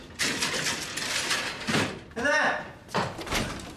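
A house door with a metal folding gate being opened and shut. There is rattling and clatter, a sharp knock just before two seconds in, a brief squeal, and a thud about a second later.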